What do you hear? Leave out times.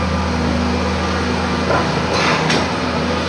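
Volvo EC210 crawler excavator's diesel engine running steadily under load, with a few sharp knocks of rock and steel.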